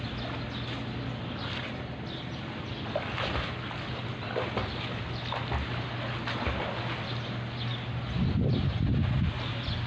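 Poolside ambience: a steady low hum under light splashing from a swimmer's strokes, with low rumbling gusts of wind on the microphone about eight and a half seconds in.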